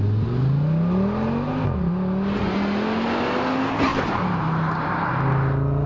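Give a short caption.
Audi RS3's turbocharged 2.5-litre five-cylinder engine through an aftermarket exhaust, the first run on a Cobra Sport exhaust. The engine accelerates hard through the gears.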